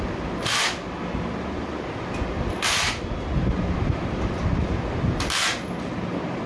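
Cordless drill-driver run in three short bursts, about half a second in, near the middle and near the end, while a bolt is driven at the bicycle's front fork.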